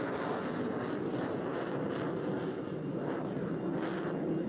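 Single-engine F-16 Fighting Falcon taking off in full afterburner: a loud, steady jet noise that swells again and again in its upper range as the fighter rolls and lifts off.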